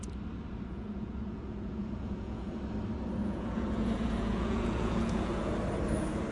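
Road traffic: a steady low hum, with a passing vehicle growing louder from about halfway through and staying loud almost to the end.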